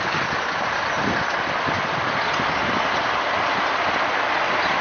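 Steady noise of road traffic, with vehicle engines running.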